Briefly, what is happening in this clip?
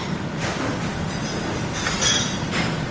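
Metal cutlery clinking against stainless-steel and ceramic bowls and dishes in a handful of separate, ringing clinks.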